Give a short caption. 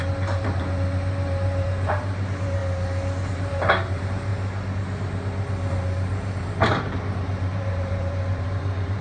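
Diesel engine of a 2008 Cat M316D wheeled excavator running steadily while the boom and bucket are worked, with a hydraulic whine coming and going. Occasional metal clanks are heard.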